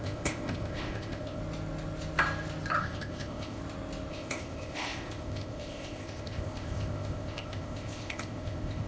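Silicone whisk and spatula stirring custard in a non-stick saucepan, giving irregular light ticks and taps against the pan, with a few louder clicks about two, two and a half and four and a half seconds in, over a steady low hum.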